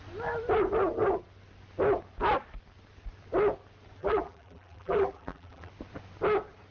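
A dog barking repeatedly: a quick run of barks about half a second in, then about seven single barks, several of them in pairs.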